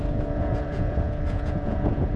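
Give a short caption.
Motor engine running steadily with a hum.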